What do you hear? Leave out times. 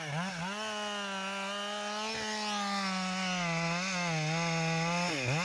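Husqvarna 572XP two-stroke chainsaw running at full revs and cutting through the trunk of an uprooted tree. The engine note holds steady, dipping briefly several times as the chain bites into the wood.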